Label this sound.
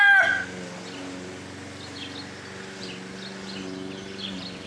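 rooster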